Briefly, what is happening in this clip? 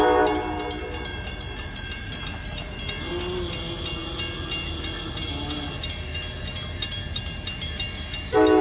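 Amtrak train's horn sounding the grade-crossing signal: long, long, short, long, a chord of several tones.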